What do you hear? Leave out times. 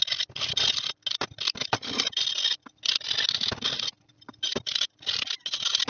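Repeated short strokes of a hand tool scraping the burrs off the freshly cut edges of short pieces of steel rectangular tube, metal on metal, with brief pauses between strokes.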